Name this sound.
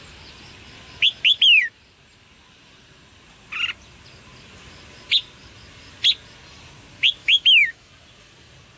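bulbul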